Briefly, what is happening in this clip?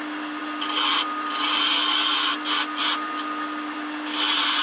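Spindle gouge cutting a wooden box body spinning on a wood lathe, in about five short hissing passes, over the steady hum of the lathe motor.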